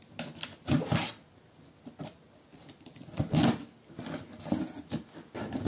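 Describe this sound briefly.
Hands working at a cardboard box sealed with plastic packing tape: scratching and picking at the tape, tape pulling loose and cardboard rubbing, in irregular short scrapes and clicks.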